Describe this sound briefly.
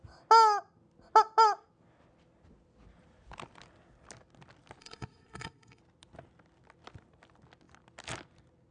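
Yellow rubber chicken toy squeezed, letting out short squawks.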